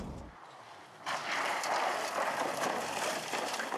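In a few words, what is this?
rally car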